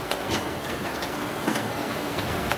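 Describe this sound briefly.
Steady workshop background noise with scattered light metal clinks and knocks, about a dozen, as a combine harvester's steel chopper assembly is shifted and swung by hand.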